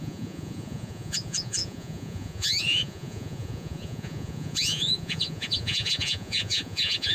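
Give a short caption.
Red siskin singing in bursts: short sharp chirps and rising whistled notes.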